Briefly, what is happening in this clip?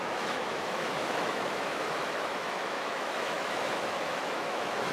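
Baltic Sea surf: small waves breaking and washing up a sandy beach in a steady rush, swelling slightly a couple of times.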